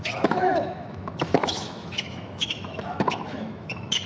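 Tennis rally on a hard court: sharp racket-on-ball strikes and ball bounces about once a second, with short high squeaks between them.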